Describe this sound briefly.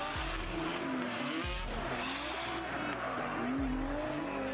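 Drift cars in a tandem run, engines revving up and down over and over as they slide through the corners, with tyre squeal.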